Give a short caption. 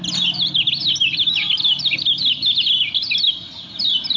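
Several kecial kuning (yellow white-eyes) chirping rapidly and without pause in a dense, overlapping chorus of high, short calls, with a few brief lulls.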